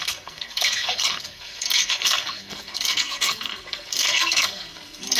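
Cast-iron hand pump (tubewell) being worked by hand: rhythmic metallic clanking of the handle and plunger, in pairs about once a second, with water gushing from the spout into a plastic jug.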